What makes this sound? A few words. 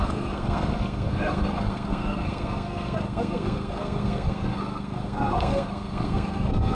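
conversation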